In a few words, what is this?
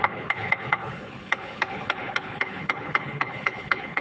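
hammer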